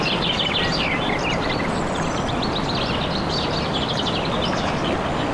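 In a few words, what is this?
birdsong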